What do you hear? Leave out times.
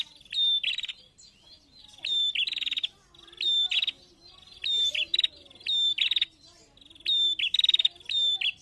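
Female prenjak (a small warbler kept as a songbird) calling loudly in its cage.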